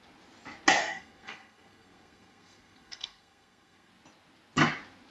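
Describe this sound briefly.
A few sharp clicks or knocks at uneven intervals.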